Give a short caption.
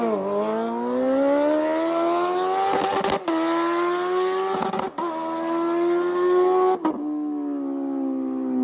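A Kawasaki sport bike accelerating hard.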